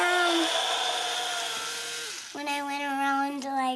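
A young child's voice making long, held vowel sounds, like a drawn-out "ummm" while thinking of an answer: one at the start and a longer one in the second half, with a faint steady hum between them.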